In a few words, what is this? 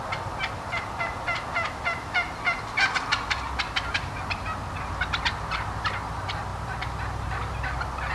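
turkey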